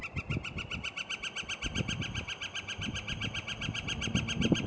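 Northern flicker giving its long call: a rapid, even run of high 'wick' notes, about eight a second.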